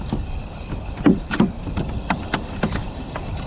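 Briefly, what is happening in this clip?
Spinning reel being wound in against a hooked tailor, over a steady wash of wind and water noise, with several sharp knocks scattered through.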